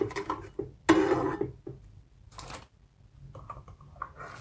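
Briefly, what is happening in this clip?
Water poured from a plastic cup into a pressure cooker pot onto sliced tomatoes and spices, among soft handling knocks and rustles.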